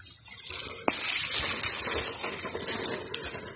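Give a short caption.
Rustling of leafy peanut plants and grass as they are grabbed and pulled up by hand out of the soil, with a few short clicks.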